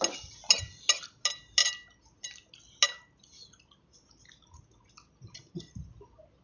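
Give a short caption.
Metal spoon clinking and scraping against a bowl in short, irregular strikes, some with a brief ring, with wet eating sounds in between.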